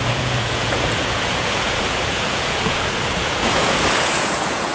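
River water rushing and splashing around a kayak as it pushes off into the current, with wind buffeting the microphone. A low hum fades out about a second in.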